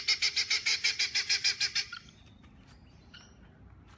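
Helmeted guineafowl calling in a rapid, evenly repeated run, about eight calls a second, which stops abruptly about two seconds in.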